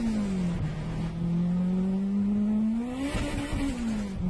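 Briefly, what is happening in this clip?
Car engine pulling hard through the gears, heard from inside the cabin.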